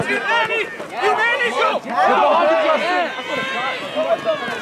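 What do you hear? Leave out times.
Many voices shouting and calling over one another: players and sideline spectators at a rugby match.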